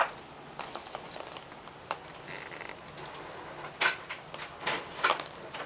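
Irregular light taps and clattering knocks of a champagne cork skittering across a hard floor as a kitten bats and pounces on it, its paws scrabbling on the boards. The sharpest knocks come near the start and about four to five seconds in.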